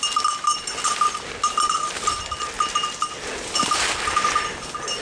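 Small bell on a hunting Brittany spaniel's collar jingling in quick, irregular strokes as the dog works through the cover. The strokes thin out over the last second.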